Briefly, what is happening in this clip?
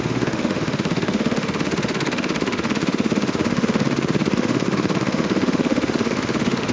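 UH-60 Black Hawk helicopter running on the ground with its rotors turning: the steady sound of its twin turboshaft engines under a fast, even rotor chop.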